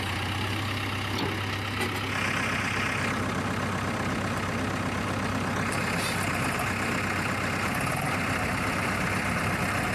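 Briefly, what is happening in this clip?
Diesel engine of a JCB 3DX backhoe loader working while it loads sand.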